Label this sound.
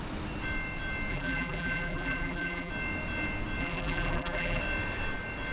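train horn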